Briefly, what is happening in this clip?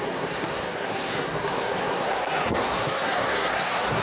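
Wind rushing steadily over the microphone while a car's tailgate is lifted open.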